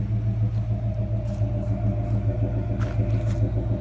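Plymouth Volare's engine idling steadily, its exhaust giving a pulsing low rumble through a Thrush chambered muffler.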